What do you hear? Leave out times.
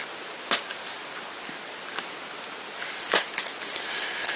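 Mystery-mini blind-box packaging being handled and opened by hand: a few scattered sharp clicks and taps, about five in all, over a faint hiss.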